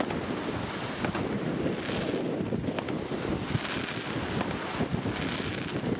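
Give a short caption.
Fireworks going off: a steady run of pops and crackles from bursting shells, with a few hissing spells, against wind noise on the microphone.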